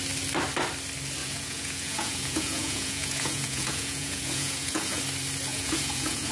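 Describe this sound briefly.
Chopped red onions sizzling as they fry in hot mustard oil in a pan, the sizzle starting loudly as they are tipped in. A steel spoon scrapes and knocks against the pan as it stirs them.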